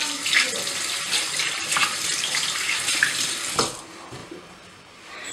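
Tap water running into a stainless steel kitchen sink, with a few light knocks, then shut off about four seconds in.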